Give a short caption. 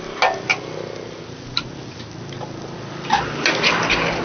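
Metal serving utensils clinking and clattering on plates and dishes as food is plated, a rapid run of sharp clicks with a few ringing metal strikes.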